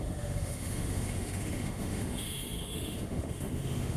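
Auto-rickshaw's small engine running steadily under way, with a fast, close-up throb and road noise. A brief high-pitched sound cuts in about halfway through.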